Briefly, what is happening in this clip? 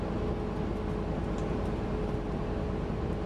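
Scania engine of an Alexander Dennis Enviro 400 double-decker bus heard from inside the saloon, running steadily under load at a constant pitch as the bus travels along, with road noise.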